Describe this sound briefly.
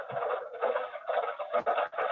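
Thin, rushing outdoor noise from the soundtrack of a horse-and-cart video clip played over a video call.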